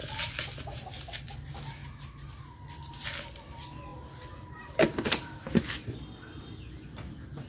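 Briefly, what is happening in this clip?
Hands handling salt containers over a steel bowl of chopped greens.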